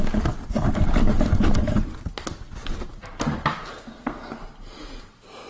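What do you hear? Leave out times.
Handling noise as a microphone is fitted into a foam-lined cardboard box.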